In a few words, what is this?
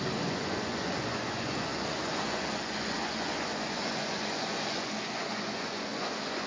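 helicopter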